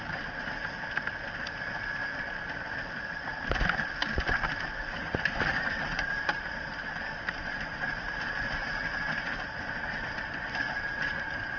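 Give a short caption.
Wheels of a dog-drawn dryland rig rolling fast over a dirt trail.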